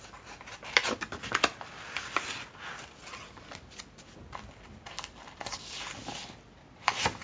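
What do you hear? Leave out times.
Vintage paper pages of a thick handmade junk journal being turned and handled.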